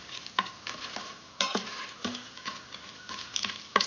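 Cashews and whole spices sizzling in hot ghee in an Instant Pot's stainless steel inner pot on sauté mode. A spatula stirs them, with irregular clicks and scrapes against the pot over a faint steady hiss.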